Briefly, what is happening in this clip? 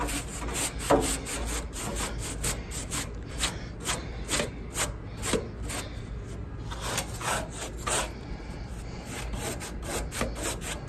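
Small hand-held bristle brush scrubbing caked dirt and lint off the fins of an air-conditioner outdoor condenser coil in many short, quick strokes.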